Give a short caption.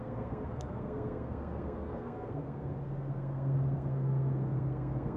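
Steady low engine rumble, like motor traffic, with a few faint clicks.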